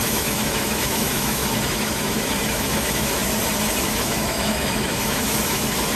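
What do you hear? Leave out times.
Lathe running while a large twist drill cuts through the spinning metal workpiece, a steady machine noise with a low hum.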